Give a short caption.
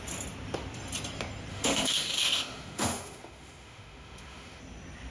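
CNC 3D wire bending machine at work: sharp metallic clicks and clinks.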